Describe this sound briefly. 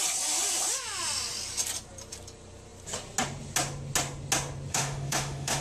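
Air-powered wire brush running against frame-rail steel, its pitch dipping and wavering as it is pressed into the metal, cleaning it to bare metal ahead of welding.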